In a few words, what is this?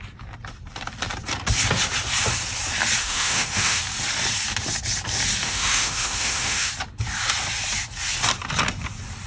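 paper rubbing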